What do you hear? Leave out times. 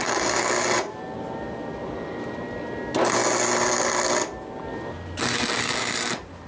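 Cheap Harbor Freight flux-core wire-feed welder crackling and spattering in five short bursts of welding.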